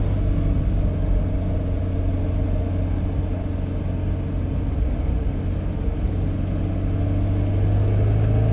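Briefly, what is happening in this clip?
1978 Alfa Romeo Spider 2000's twin-cam four-cylinder engine heard from inside the cabin on a drive.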